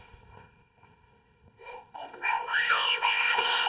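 A young child's high-pitched, drawn-out wordless vocal sound, starting about two seconds in, rising in pitch, then holding to the end.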